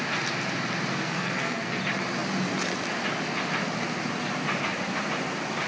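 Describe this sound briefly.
Steady low rumble.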